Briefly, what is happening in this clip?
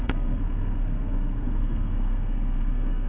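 Steady low road-and-engine rumble of a car driving, with a few brief faint clicks scattered through it.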